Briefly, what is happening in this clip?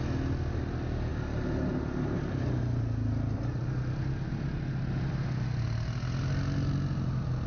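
ATV engine running under way, its pitch rising and falling slightly with the throttle.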